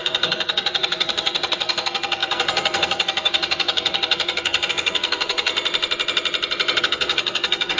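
Shop-made 8 1/4-inch fly cutter on a milling machine taking a facing cut across the separate port flanges of a cast-iron Dodge Cummins exhaust manifold. The interrupted cut gives a rapid, even hammering, with a steady ringing above it.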